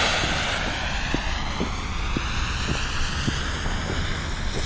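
Lit fuse of a BKS Alpha firework bomb tube hissing and spitting sparks as it burns down, with faint crackles about twice a second.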